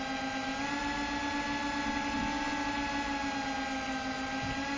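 FPV quadcopter's electric motors and propellers whining steadily, picked up by the drone's own onboard camera. The pitch dips and rises slightly a few times as the throttle changes.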